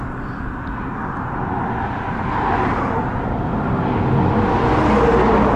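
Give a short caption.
Road traffic on the highway bridge.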